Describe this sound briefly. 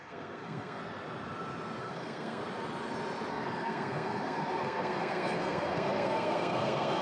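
Intermodal freight train hauled by a Class 185 Bombardier Traxx electric locomotive passing close by.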